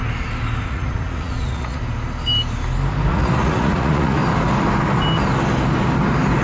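Excavator diesel engine running steadily, then picking up speed and running louder from about three seconds in, just after a click.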